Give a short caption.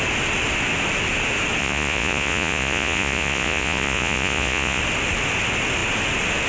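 Waterfall pouring down a rock face and crashing into its pool, a loud, steady rush of water.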